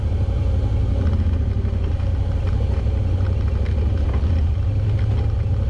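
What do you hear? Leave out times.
Side-by-side UTV engine running with a steady low drone as it crawls along a rocky creek-bed trail.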